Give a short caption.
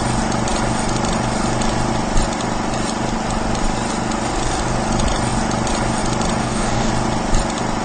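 A faint, low, steady hum with soft, irregular ticks and crackles scattered through it.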